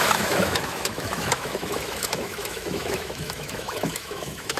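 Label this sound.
pouring water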